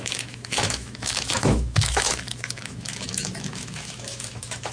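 Trading card pack wrappers crinkling and tearing as packs are opened, with cards rustling and clicking as they are handled, in irregular short bursts.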